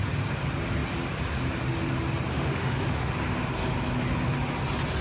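Steady low rumble with a faint hum, as from model trains running on a large model railway layout.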